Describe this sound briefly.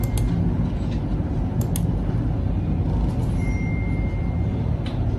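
A few faint, separate computer mouse clicks over a low steady room hum.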